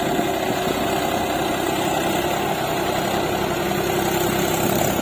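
Tractor's diesel engine running steadily at an even speed.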